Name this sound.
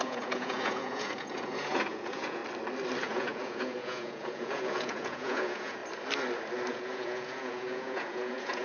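cable logging carriage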